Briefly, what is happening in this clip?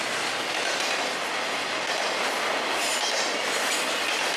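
FEC intermodal freight train's double-stack well cars and trailer flatcars rolling steadily past: a continuous rumble of steel wheels on rail, with repeated sharp clicks as the wheel sets cross rail joints.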